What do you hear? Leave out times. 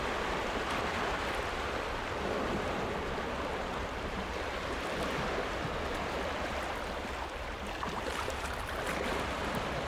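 Small sea waves washing and lapping against a rocky shore: a steady hiss of water that swells and eases a little.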